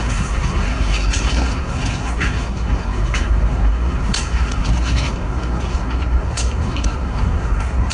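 Tomato picking: faint rustling of the vines and fruit being handled, with four sharp clicks from the stems being cut or pulled off, the loudest about halfway through.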